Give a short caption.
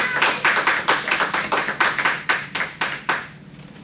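A small congregation clapping in applause.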